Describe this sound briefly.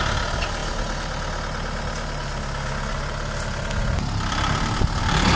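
Kubota MU5501 tractor's four-cylinder diesel engine running steadily while it reverses a loaded trolley.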